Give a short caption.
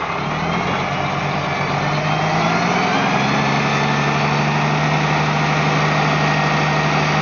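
Dump truck's diesel engine idling.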